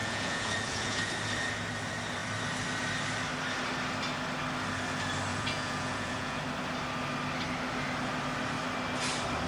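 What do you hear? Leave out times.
Liebherr R992 hydraulic excavator's diesel engine running steadily under load as its bucket digs through broken rock.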